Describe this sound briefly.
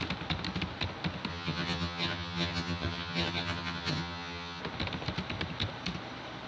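Fast, irregular typing on a computer keyboard.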